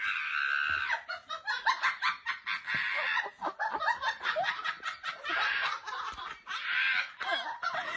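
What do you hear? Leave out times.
A person laughing hard and almost without a break, in quick breathy runs of high laughter.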